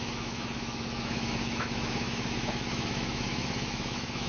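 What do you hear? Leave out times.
Band sawmill running steadily with a constant low hum, its blade sawing through Merkus pine logs.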